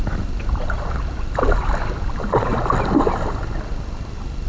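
Water splashing and sloshing in two short clusters through the middle, over a steady low wind rumble on the microphone.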